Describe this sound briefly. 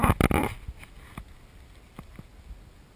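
Handling noise on a handheld camera's microphone: a couple of knocks early on.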